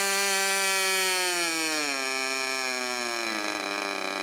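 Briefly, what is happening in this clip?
Modified K&B .61 two-stroke glow-fuel model airplane engine running with its propeller on a test stand.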